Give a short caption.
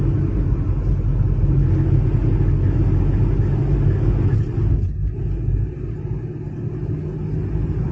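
Steady low road rumble inside a moving coach bus: engine and tyre noise heard from the passenger cabin, with small swells and dips in level.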